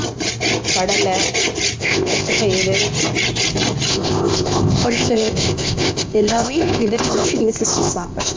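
A metal spoon scraping round a metal pan as cooked beans are stirred fast, about four strokes a second.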